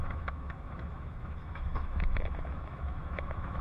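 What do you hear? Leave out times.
Bicycle riding over city pavement heard from a helmet camera.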